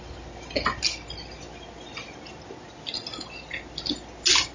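Close-up mouth sounds of eating a fried chicken wing: scattered wet chews and lip smacks, the loudest about four seconds in, with a brief low hum of voice just after.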